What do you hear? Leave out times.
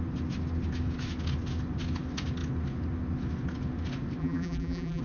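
Sterile surgical gloves being handled and pulled on over their paper wrapper: a run of small crackles and snaps of paper and glove.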